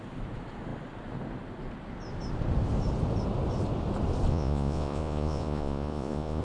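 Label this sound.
wind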